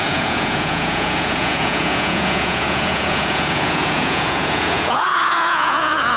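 Two Massey Ferguson diesel tractors, a 385 and a 375, running under heavy load in a tug-of-war with their rear tyres churning the dirt, as one dense, steady noise. A loud shout rises over it about four and a half seconds in.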